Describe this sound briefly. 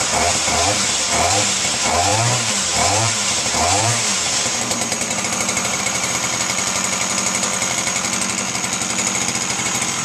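Small 34cc two-stroke engine of a long-reach multi-tool with the hedge trimmer attachment fitted, running steadily and revved in quick throttle blips.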